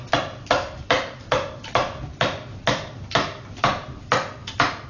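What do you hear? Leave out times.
Carving axe hewing the outside of a green black walnut bowl blank against a wooden chopping block.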